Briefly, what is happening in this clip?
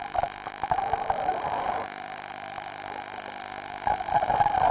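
Underwater bubbling, heard over a diver's communication line with a steady hum.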